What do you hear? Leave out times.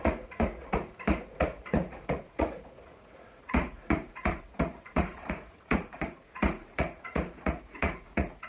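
Boxing gloves striking a floor-to-ceiling ball.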